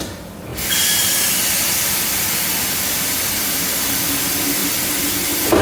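Kitchen tap running water into the Bodum Pebo's glass lower pot, a steady rush that starts about half a second in and shuts off just before the end with a brief knock.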